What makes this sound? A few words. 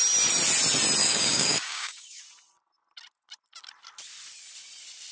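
angle grinder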